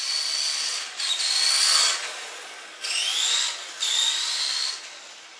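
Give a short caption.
Tamiya Light-Tune brushed electric motor and gears of a TT-01 radio-controlled car whining as it accelerates in repeated bursts.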